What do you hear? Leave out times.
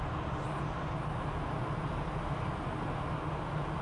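Steady outdoor background rumble and hiss, like distant traffic, with a few faint, short, high chirps over it.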